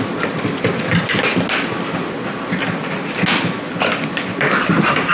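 A dachshund puppy and a larger dog play-wrestling: irregular scuffling and claw clicks on a wooden floor, with one louder burst a little past halfway.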